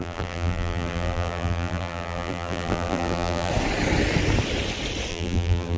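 A car drives past close by on a wet road, its tyres hissing on the wet tarmac. The swish builds up, is loudest about three and a half seconds in, then fades away.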